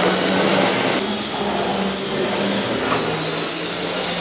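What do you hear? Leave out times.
Small electric motors of analogue (non-digital) model railway locomotives running, a high wavering whine over a low hum from the trains on the track.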